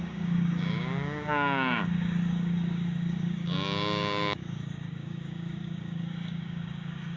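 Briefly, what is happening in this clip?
Cattle mooing.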